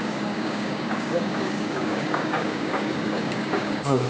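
Steady room noise of a workroom: a hiss with a low machine hum, with faint murmuring voices and a few light clicks from hand work at the tables.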